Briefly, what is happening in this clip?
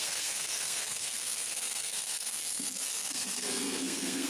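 Heavy rain falling steadily on a wet concrete yard: an even, constant hiss of splashing drops.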